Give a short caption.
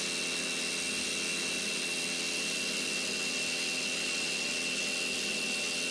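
Hilti TE 4-22 cordless SDS hammer drill boring a 5/8-inch hole into concrete, running steadily under load with its vacuum dust extraction going, with a steady high whine over the motor.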